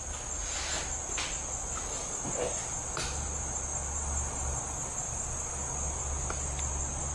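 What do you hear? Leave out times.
Steady, high-pitched chorus of insects droning without a break, with a few faint clicks of steps on the floor.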